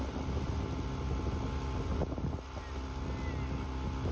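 Motorboat engine running steadily while towing a board rider, with wind buffeting the microphone and water rushing in the wake.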